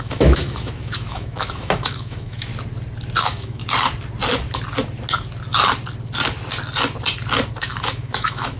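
Chewing and mouth smacking of someone eating finger-millet dhindo and mustard greens by hand: many short clicks and smacks, several a second, over a low steady hum.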